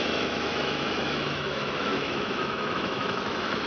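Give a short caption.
BMW G650GS motorcycle's single-cylinder engine running while riding in city traffic, mixed with steady wind and road noise.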